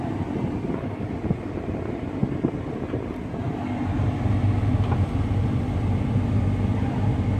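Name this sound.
pickup truck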